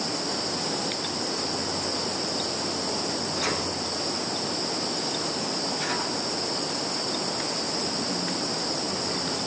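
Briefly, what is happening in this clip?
Chorus of field insects such as crickets, chirring in a steady, unbroken high-pitched drone, with a few faint short clicks here and there.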